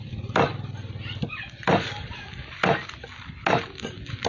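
A cleaver chops through skinned snake meat into a wooden chopping block, about six cuts at roughly one a second, some harder than others.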